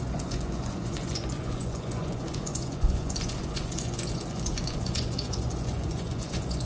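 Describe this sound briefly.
Light handling sounds of thin beef slices being dredged in frying flour and dipped in beaten egg with chopsticks: faint scattered clicks and taps over a steady low hum.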